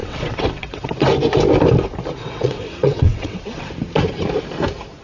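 Scattered light knocks and clicks of a Toyota GT86 centre-console armrest being handled and its padded lid swung open. There is a busier run of knocks about one and a half seconds in and one sharp click about four seconds in.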